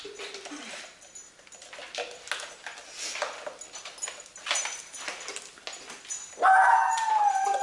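Dogs licking and nosing peanut butter jars: irregular wet clicks and scrapes. Near the end a dog gives one long, high whine that falls slightly as it fades, the loudest sound here.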